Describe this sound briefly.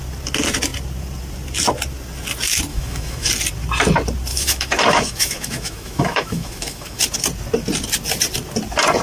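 A small knife cutting and notching a fresh green banana-leaf midrib on a wooden table: a string of irregular short, crisp cuts and snaps, with the stalk knocked against the boards now and then.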